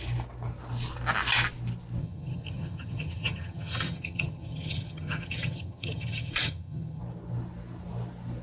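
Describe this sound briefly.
Glossy planner sticker sheets rustling and crackling as they are handled.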